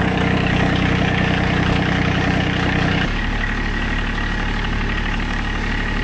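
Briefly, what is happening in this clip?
Farm tractor engine idling while it warms up in freezing cold.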